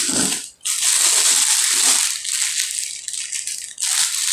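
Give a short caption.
Clear plastic wrapping crinkling and rustling in uneven bursts as it is handled, cut and pulled off a wrapped cooking pot.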